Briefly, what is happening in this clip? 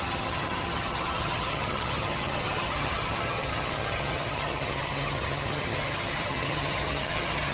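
Diesel engines of a line of tractors (Eicher, Mahindra Arjun Novo and Sonalika) running heavily under load as they pull a tractor stuck in mud.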